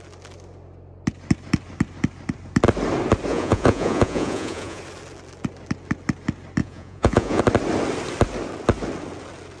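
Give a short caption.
A 49-shot Miami Vice firework cake firing.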